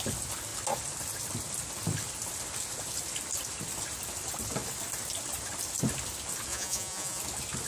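Steady rain falling and pattering on surfaces around a wooden porch, with scattered drips. A few soft knocks and one sharp click about half a second in.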